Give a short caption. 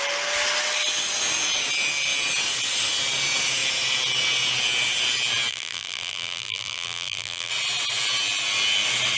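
Angle grinder with an abrasive cutoff wheel cutting through a steel axle rod, a steady high grinding sound.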